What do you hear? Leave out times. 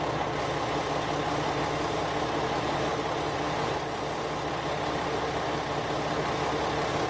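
Diesel railcar engine idling steadily at a station stop.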